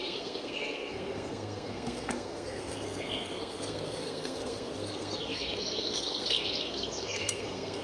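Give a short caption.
Birds chirping in repeated short high phrases over a steady background hiss.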